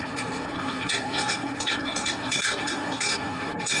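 Irregular light metallic clicks and clinks, about seven over three seconds starting about a second in, as small metal hardware is handled against the aluminium extrusions of a 3D-printer frame during assembly. A faint steady hum runs underneath.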